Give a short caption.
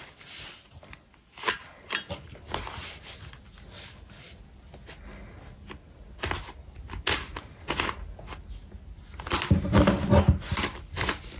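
A brick-built puzzle cube being turned by hand: plastic clicks and scraping rattles as its layers rotate and the plastic bricks knock together.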